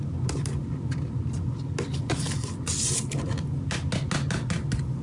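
Hands handling trading cards and a hard plastic card holder: faint scattered clicks and a couple of soft rustling swishes, with a quick run of sharper clicks about three and a half seconds in.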